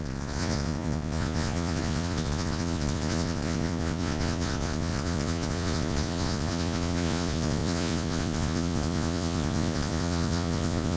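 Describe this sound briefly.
Historic GT racing car engines idling and running at low speed, with occasional revs and shifts in engine pitch as cars move through.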